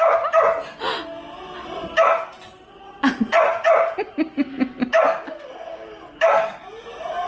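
Shih tzu barking at a dog and cat on a television screen: a dozen or so short, sharp barks in irregular clusters, several close together then pauses of a second or more.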